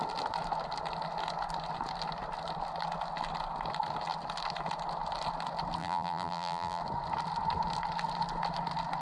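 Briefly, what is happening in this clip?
Underwater ambience picked up by a camera in its housing: a constant crackle of fine clicks over a steady hum.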